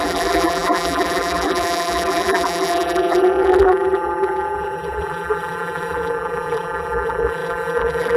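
Motorcycle engine running at high revs, a steady whine that rises slowly in pitch about halfway through as the bike accelerates, over a constant rush of wind noise.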